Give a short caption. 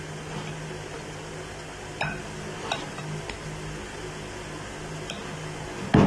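Wooden spoon stirring cauliflower florets through thick batter in a glass bowl.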